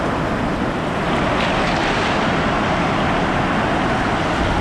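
Steady rush of shallow surf washing over the sand, with wind buffeting the microphone.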